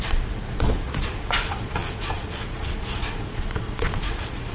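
Low steady room noise with a few faint, short clicks, one sharper click about a second in.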